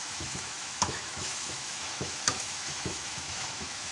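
Chicken, green beans and peppers sizzling in a frying pan as a spatula stirs and scrapes through them, with two sharp clicks about a second and two and a half seconds in.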